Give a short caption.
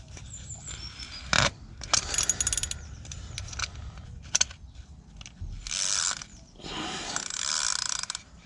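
Hand socket ratchet clicking in short bursts as it tightens a cartridge-type oil filter housing cap through a cap wrench, with a few sharp knocks of the tool.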